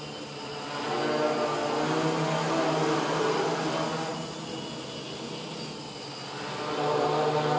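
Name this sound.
quadcopter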